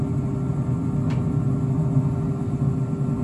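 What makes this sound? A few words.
motor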